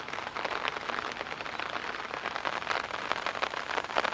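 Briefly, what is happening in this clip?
Steady rain falling on a puddle and gravel ground: a dense hiss made of many small drop taps.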